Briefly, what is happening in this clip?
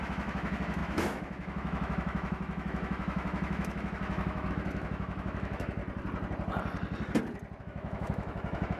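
John Deere 180 lawn tractor engine running steadily soon after a cold start, having sat unused for over three months.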